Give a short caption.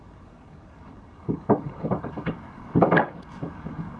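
Cut wooden 2x4 pieces knocking against each other and the workbench as they are handled.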